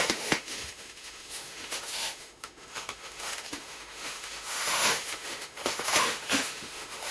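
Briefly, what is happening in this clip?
Clear plastic packaging being pulled open and crumpled by hand, crinkling and rustling irregularly.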